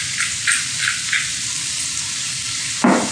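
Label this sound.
pepper mill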